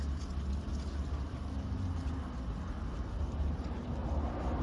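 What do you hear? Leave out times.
Hand wet-sanding of a car door's paint with a sanding pad.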